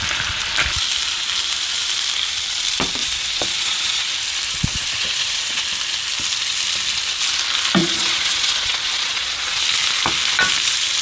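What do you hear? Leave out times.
Lamb chops sizzling on a gas barbecue's flat hotplate: a steady frying hiss, with a few sharp clicks and knocks as the food is handled.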